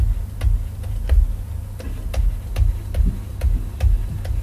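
Light, sharp clicks of a stylus pen tapping on a drawing tablet, about two or three a second, as words are handwritten, over a low, uneven rumble.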